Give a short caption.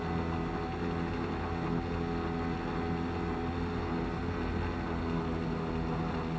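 Small outboard motor running at a steady speed, pushing the boat along: an even, unchanging drone.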